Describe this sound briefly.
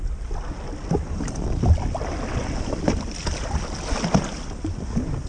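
Wind buffeting the microphone in loud, rumbling gusts over water sloshing against the hull of a jet ski, with scattered splashes as a hooked fish is brought to the surface beside it.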